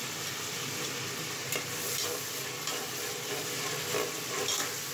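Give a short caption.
Tomato-and-onion masala sizzling and frying in oil in an aluminium pressure cooker, stirred with a perforated metal skimmer. Occasional clicks and scrapes of the metal skimmer against the pot.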